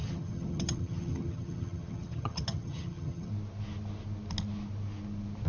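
Several scattered computer mouse clicks over a faint, steady low hum.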